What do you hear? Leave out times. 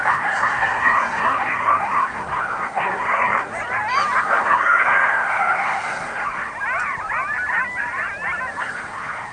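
A small pack of coyotes howling together.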